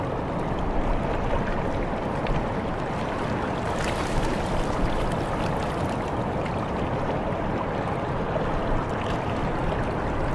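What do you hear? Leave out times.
Steady rush of a river current and surf, with wind gusting against the microphone.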